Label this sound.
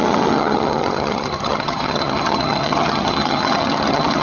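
jet airliner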